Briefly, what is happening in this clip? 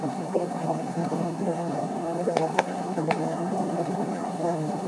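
Steady, muffled underwater ambience on the sea floor: an even low rushing hiss, with a few faint scattered clicks.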